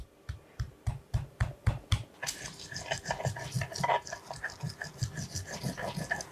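A stone pestle pounds and grinds fresh garlic and chillies in a wide stone mortar: a quick, even run of knocks and scrapes, about five a second.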